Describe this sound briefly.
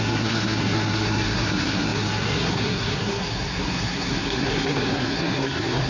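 Heavy diesel earthmoving machinery, a bulldozer or dump truck, running steadily with its engine note shifting slightly.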